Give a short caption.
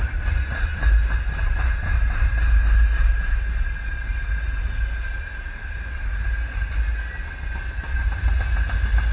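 A train running past close by on the rails: a heavy, steady rumble of wheels on track with faint clicking at the rail joints and a steady high-pitched whine throughout.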